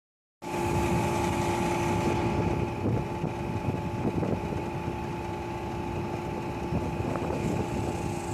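Air conditioner condensing unit running with its two-stage compressor in second stage: a steady hum with a noisy rush and two steady tones, starting abruptly about half a second in.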